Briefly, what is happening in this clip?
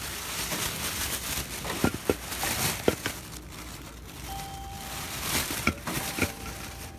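A black plastic shopping bag and jacket fabric rustling and crinkling right against the phone's microphone, with scattered clicks and knocks of handling.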